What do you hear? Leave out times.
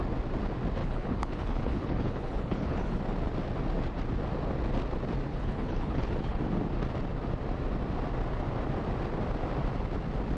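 Heavy wind rushing over the microphone on a motorcycle cruising at road speed, with the Triumph Speed Twin 1200's parallel-twin engine running steadily underneath.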